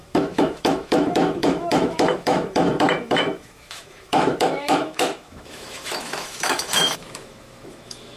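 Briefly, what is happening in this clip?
Repeated hammer taps on a drift rod through the lathe headstock, driving out the spindle bearing.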